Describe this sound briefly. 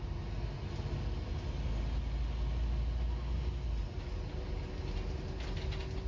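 Scania N230UD OmniCity double-decker bus under way, heard from the upper deck: a steady low drone of its five-cylinder diesel engine and road rumble, with a faint whine that slowly falls and rises in pitch and scattered light rattles and clicks from the interior.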